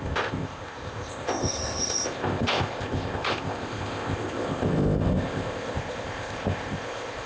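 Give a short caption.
Mack LEU garbage truck pulling up and stopping, with short sharp hisses from its air brakes.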